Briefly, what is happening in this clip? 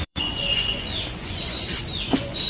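Small birds chirping in short, high calls.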